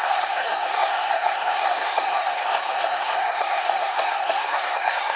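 Studio audience applauding, a steady dense clatter of many hands clapping, heard through a computer's speakers with no bass.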